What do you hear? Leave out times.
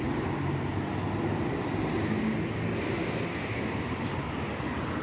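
City buses running and passing at close range along a busy street, their engines steady under the general traffic noise.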